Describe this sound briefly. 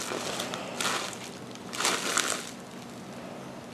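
Plastic mailer envelope and plastic packaging crinkling in irregular bursts as they are handled and opened, with short quieter gaps between the rustles.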